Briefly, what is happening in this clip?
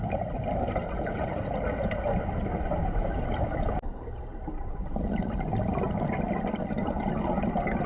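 Scuba diving sound heard underwater through a camera's waterproof housing: a muffled, steady water rush.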